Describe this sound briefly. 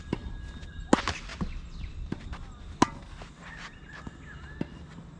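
Tennis ball struck by a racket in a volley rally.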